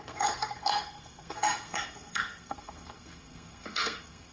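Sharp metallic clinks of small tap fittings (washer and fixing hardware) being handled and fitted onto a tap's tail under a ceramic basin. Several come in the first two and a half seconds, and one more about four seconds in.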